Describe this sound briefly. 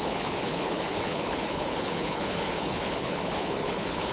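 A mountain river rushing steadily over a low rocky cascade and churning in the pool below.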